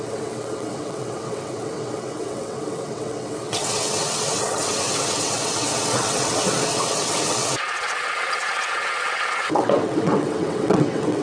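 Tap water running into a bathroom washbasin, the flow turning louder and fuller about three and a half seconds in, followed by a few splashes and knocks near the end.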